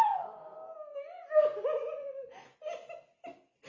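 Loud laughter: one long drawn-out cry that slowly falls in pitch and turns shaky, followed by short bursts of giggling.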